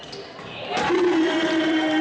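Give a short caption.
Basketball bouncing on a hardwood gym floor with short shoe squeaks, echoing in a large sports hall.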